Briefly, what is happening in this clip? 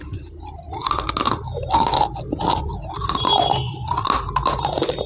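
A person eating close to the microphone: chewing and crunching, with a spoon clicking and scraping against a glass.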